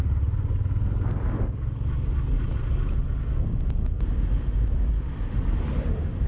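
Motorcycle in motion, heard as a steady, loud low rumble of engine and ride noise.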